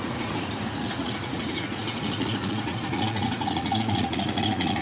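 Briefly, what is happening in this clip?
1966 Chevrolet Impala's engine running.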